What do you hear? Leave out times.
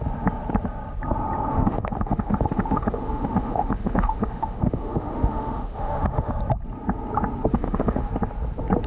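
Underwater sound picked up by a camera held beneath the surface: a steady muffled rumble of moving water, with many small clicks and crackles throughout.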